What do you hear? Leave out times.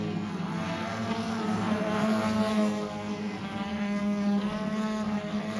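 A field of V6 stock cars racing around an oval track, engines running hard. The sound swells and fades several times, with the pitch bending up and down as cars come past and go away.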